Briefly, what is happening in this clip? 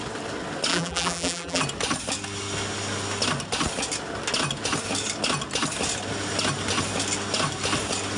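A horizontal flow wrapping machine running, with dense rapid mechanical clatter and a low motor hum that drops out and returns several times.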